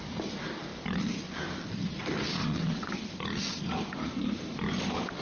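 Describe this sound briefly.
Pigs in a pig house grunting and moving about: a steady run of short, irregular grunts, with sharper noises now and then.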